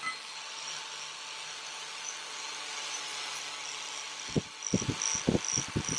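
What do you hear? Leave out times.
Ryobi angle grinder running with a polishing disc on a propeller blade: a steady high whine with a hiss of the disc on the metal.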